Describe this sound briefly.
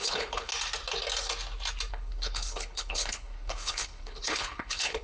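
Small metal clicks and scrapes as bolts with washers are threaded by hand into a motorcycle silencer's stainless steel mounting bracket, which is only lightly screwed on at this stage.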